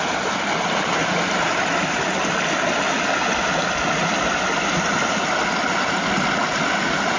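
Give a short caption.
Running stream.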